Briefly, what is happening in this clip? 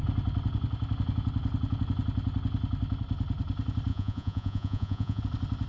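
Kawasaki KLR650's single-cylinder four-stroke engine idling with a fast, even chugging beat that holds steady.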